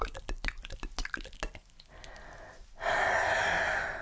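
ASMR mouth sounds close to the microphone: quick wet clicks and pops, then a steady, breathy exhale from about three seconds in.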